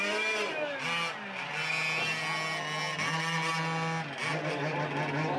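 Small two-stroke petrol engines of 1:5-scale Losi RC race cars, several at once, revving up and down as the cars lap the track. Their pitches rise and fall and overlap.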